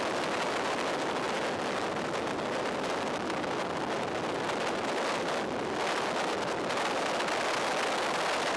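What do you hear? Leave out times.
Vessel running at speed over water: a loud, steady rush of water and engine noise, with wind on the microphone.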